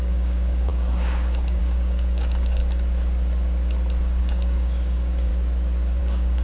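Steady low electrical hum, with a scatter of faint computer mouse clicks as buttons are pressed.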